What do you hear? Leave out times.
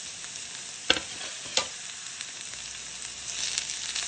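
Sliced onions sizzling and crackling in hot oil in a nonstick frying pan.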